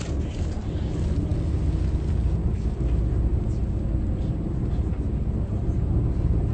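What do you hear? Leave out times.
City bus in motion, heard from inside the cabin: a steady low engine drone and road rumble, with a few short clicks and rattles.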